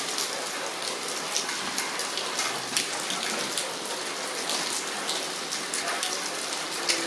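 Steady rainfall, an even hiss dotted with frequent sharp ticks of individual drops striking surfaces.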